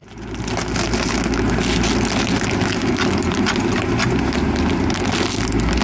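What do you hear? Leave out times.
Car engine revving up and down over and over as the car spins in the snow.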